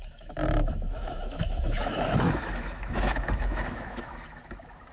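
Water churning and splashing around a kayak as it is rolled back upright, the paddle sweeping through the water. The sound swells about half a second in, is loudest around two to three seconds in, then dies down.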